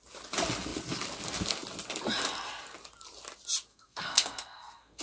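Plastic crinkling and rustling for a few seconds, then a few short, sharp clicks in the second half as a plastic drinks bottle's screw cap is twisted open.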